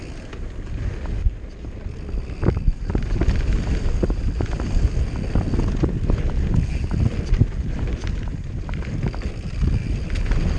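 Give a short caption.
Downhill mountain bike descending a dirt trail at speed: rumbling tyres on dirt and wind on the microphone, with frequent sharp clicks and knocks from the bike rattling over bumps.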